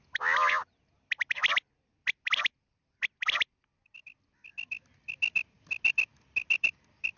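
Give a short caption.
Quail calling: short, sharp notes repeated in quick groups.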